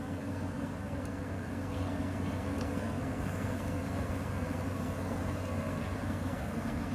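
Caterpillar 320D long-reach excavator's diesel engine running steadily under load as the long arm digs its bucket into a pile of soil, with a few faint clicks.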